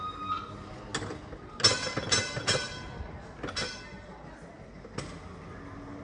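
Tram wheels clacking over rail joints and pointwork as the tram rolls slowly into the terminus, a cluster of sharp metallic clacks with a brief ringing squeal about one and a half to two and a half seconds in, then a few more single clacks.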